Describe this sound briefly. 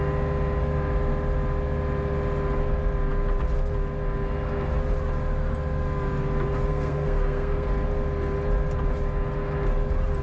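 Hitachi ZX48U mini excavator's diesel engine running steadily at working speed, with a constant whine from the hydraulics as the boom and arm move the bucket. A few short knocks come through now and then.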